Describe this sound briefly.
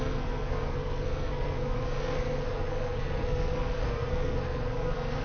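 An engine running steadily at constant speed: a steady hum over low rumble and rushing noise.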